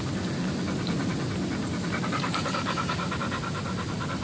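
American Staffordshire Terrier panting rapidly and steadily.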